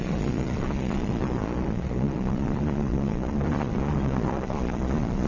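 Wind buffeting the microphone over the steady rush of waves breaking against a steel ship's hull as it rolls in a choppy sea.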